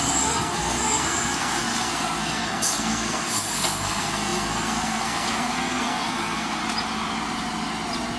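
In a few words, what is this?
wheel loader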